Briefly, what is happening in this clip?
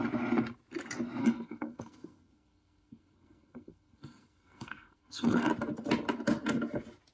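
Handling noise as metal guitar potentiometers and wires are moved and set down on a wooden board: short bursts of rattling and scraping.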